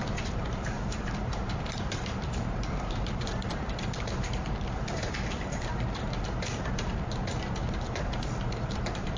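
Crayon scratching on paper in short, irregular strokes, over a steady low hum.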